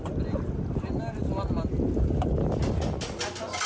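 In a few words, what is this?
wind noise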